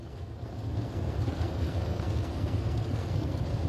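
Low, steady vehicle rumble heard from inside a car cabin, swelling over about the first second and then holding.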